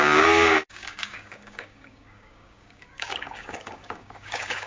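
A racing motorcycle engine runs loudly for about a second and cuts off suddenly. From about three seconds in, water splashes and sloshes as a plastic toy motorcycle is scrubbed by hand in a tub of muddy water.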